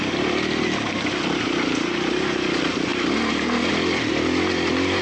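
Kawasaki KLX140RF dirt bike's single-cylinder four-stroke engine running at low revs while climbing loose rocks. Its note rises and dips repeatedly as the throttle is worked.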